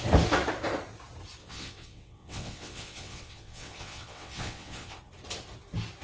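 French-door refrigerator door pulled open with a sharp thump just under half a second in. Then come quiet rustling and a few light knocks of containers being shifted about on the fridge shelves.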